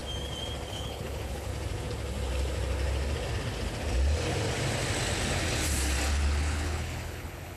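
A road vehicle passing, its low rumbling noise building for several seconds and dying away near the end, with a brief hiss about six seconds in. A short low thump about four seconds in.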